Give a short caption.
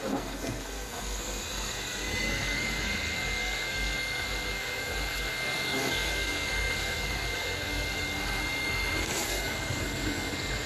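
SMD hot air rework gun blowing steadily.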